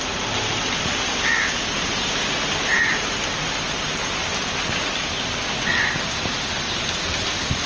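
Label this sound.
rain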